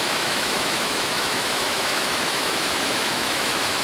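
Shallow rocky mountain creek running over stones: a steady, even rush of water.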